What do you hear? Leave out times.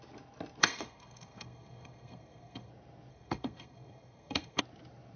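Sharp plastic clicks and knocks as a 24-pin ATX power connector is handled and pushed into its motherboard socket.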